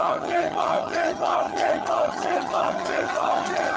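A crowd of football fans shouting and chanting together in a loud, rhythmic celebration, with loud peaks two to three times a second.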